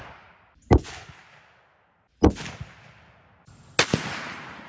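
Three 30-06 Springfield rifle shots about a second and a half apart, each a sharp crack followed by a rolling echo that fades away.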